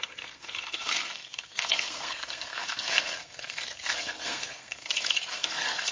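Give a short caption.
Roasted peanuts rubbed between the hands over an aluminium bowl: papery skins crackle and the nuts click against the metal as they are cleaned and split.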